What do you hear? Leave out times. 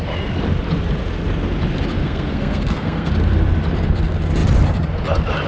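A 3/4-ton Chevy pickup's engine running low and steady as the truck rolls slowly over sand.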